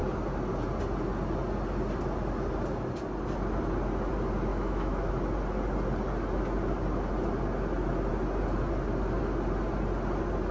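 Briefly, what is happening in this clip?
Steady cabin noise of a Boeing 777-200ER airliner in flight.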